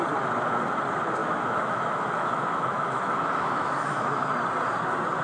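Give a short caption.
Steady, even background noise of a large exhibition hall, a continuous rushing hum.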